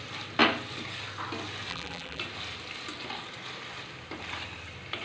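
Sliced onions and green chillies sizzling in oil in an aluminium pressure cooker, stirred with a wooden spatula that knocks against the pot a few times, loudest about two-thirds of half a second in.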